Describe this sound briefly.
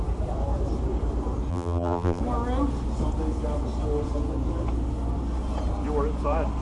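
Indistinct voices of a group of people talking quietly.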